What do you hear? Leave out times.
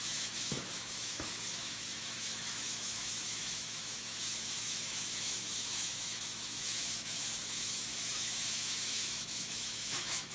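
Cloth wiping Danish oil into cherry wood: a continuous rubbing swish of the rag on the oiled surface, with a few light ticks.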